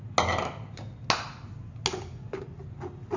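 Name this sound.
mixer jar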